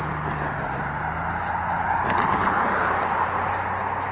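A pickup truck driving past, its tyre noise and low engine hum swelling to a peak about halfway through and then fading.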